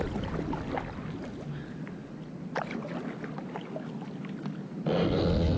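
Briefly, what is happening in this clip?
Kayak paddle strokes: the blades dip and splash in the water.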